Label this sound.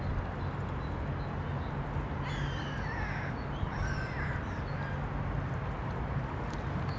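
bird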